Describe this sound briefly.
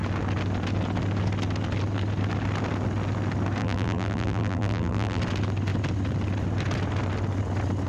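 Big Dog Mastiff chopper's S&S 117 cubic-inch V-twin engine running steadily at cruising speed, with wind buffeting the microphone.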